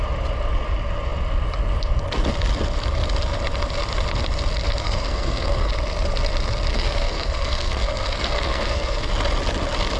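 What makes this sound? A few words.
bicycle riding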